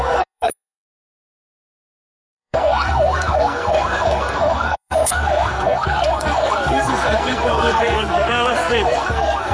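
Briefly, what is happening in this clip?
A large crowd cheering and shouting over a fast, repeating rising-and-falling siren wail, with a held horn-like tone that sounds on and off.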